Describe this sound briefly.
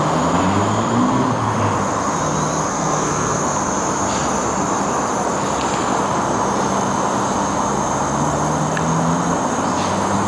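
Steady hiss of a gas-fired ceramic burner heating a Mamod beam engine's boiler while it comes up to pressure.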